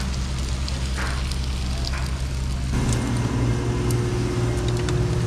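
Crackling from a charcoal grill as bacon-wrapped kingfish pieces cook on foil, with faint scattered ticks over a steady low hum that grows stronger about three seconds in.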